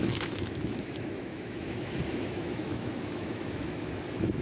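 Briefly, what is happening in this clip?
Outdoor wind noise on the microphone over a steady background hum.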